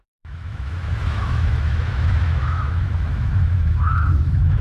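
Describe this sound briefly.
Wind rumbling on the microphone over small sea waves washing onto a sandy shore, with a few faint distant voices.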